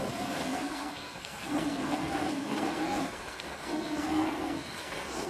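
Water churning and splashing as a kudu struggles in a river under a lion's attack. Over it runs a series of drawn-out, steady low calls, each a second or so long, with short gaps between them.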